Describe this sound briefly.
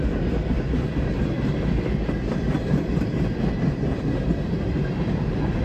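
Freight train cars rolling past at close range.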